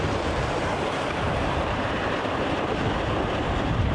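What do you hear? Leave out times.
Plastic ice-fishing sled dragged over bare lake ice, a loud, steady scraping rumble from the hull sliding on the ice.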